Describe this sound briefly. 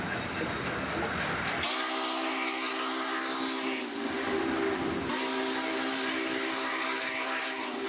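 A passing train hauled by Union Pacific 4-8-4 steam locomotive No. 844: a steady loud rumble and clatter of the train on the rails.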